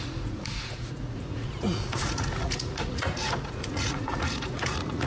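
Hand tools clicking and knocking on metal during engine work under the hood. Two sharp knocks come near the start, then a quick, irregular run of clicks about two to three seconds in.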